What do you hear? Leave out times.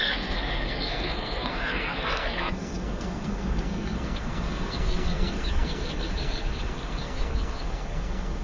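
Birds chirping and calling over a steady outdoor background.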